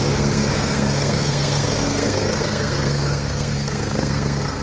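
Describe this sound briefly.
Helicopter running and taking off: a steady engine and rotor noise with a thin high whine throughout.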